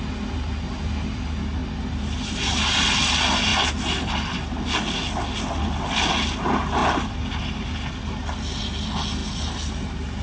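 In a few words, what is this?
fire hose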